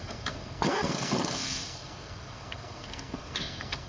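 Air impact wrench run in one loud burst of about a second, a little under a second in, driving home a front brake caliper bolt. A few light tool clicks come before it, over a steady fan hum.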